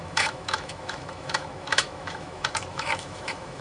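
A hand screwdriver driving small screws to fasten a radiator into a model car body: quiet, irregular light clicks, about three a second.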